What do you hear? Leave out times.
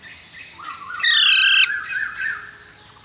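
Pet parrot calling.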